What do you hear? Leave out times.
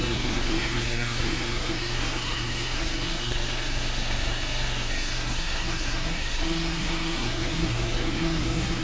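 Steady hum and rushing noise inside an air-conditioned Indian Railways Garib Rath sleeper coach.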